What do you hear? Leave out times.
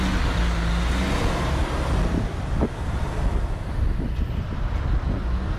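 Heavy diesel trucks passing on a street.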